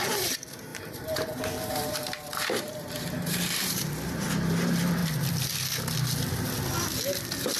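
Old, dried-out khus grass of a room cooler pad crackling and rustling as it is pulled and pressed by hand, with many short snaps of the stiff stems.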